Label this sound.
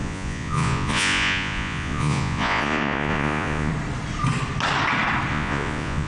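tennis ball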